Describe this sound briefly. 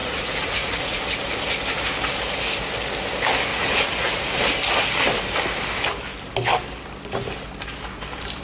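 Dried anchovies and shishito peppers sizzling in a stone-coated wok while a wooden spatula stirs them, scraping and knocking against the pan again and again.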